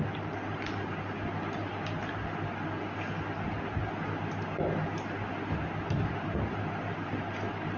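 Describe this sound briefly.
Close-up eating sounds: wet chewing and fingers squishing rice and fish curry on a plate, with small clicks throughout.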